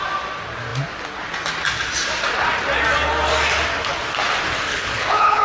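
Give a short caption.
Ice hockey play in an indoor rink: sticks and puck clacking and knocking.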